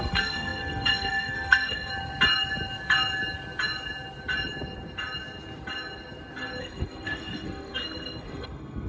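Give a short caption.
Metrolink bi-level commuter train arriving at the platform and slowing to a stop.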